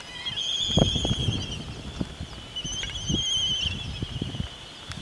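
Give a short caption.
Laysan albatross nesting colony calling: a continuous high-pitched chorus of many birds at once. Gusts of wind buffet the microphone now and then.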